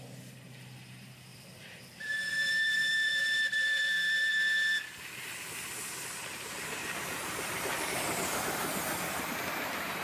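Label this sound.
steam locomotive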